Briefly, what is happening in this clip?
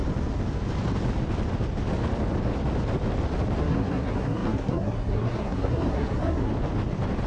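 MH-60 Jayhawk twin-turboshaft helicopter hovering, its rotor downwash buffeting a microphone mounted outside the fuselage as steady, heavy wind noise over the engine and rotor sound.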